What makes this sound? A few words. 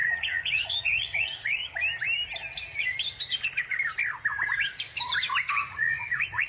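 farm animals and bird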